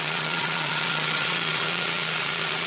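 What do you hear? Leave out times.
Portable mini rice mill (type 500 WG) running steadily during a milling test.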